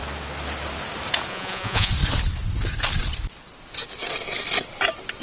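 Wind buffeting the microphone with a low rumble for about four seconds, stopping abruptly. Then a few short scrapes and clicks of a shovel and hands working in the ash and dirt of a campsite fire ring.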